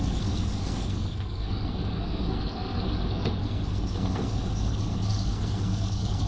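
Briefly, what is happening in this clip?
Heavy diesel engine idling steadily.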